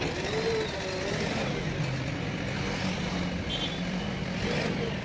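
Diesel engine of a JCB 3DX backhoe loader running steadily while it works at a tree stump.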